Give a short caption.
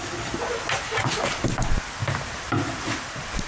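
Kitchen knife slicing through eggplant and knocking on a wooden cutting board: irregular sharp knocks, several strokes spaced unevenly.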